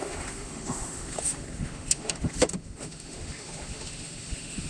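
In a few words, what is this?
fishing reel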